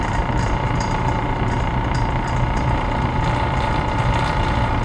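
Small electric vacuum pump running steadily with a constant hum and whine, pulling a vacuum on a workholding vacuum puck against a granite surface plate.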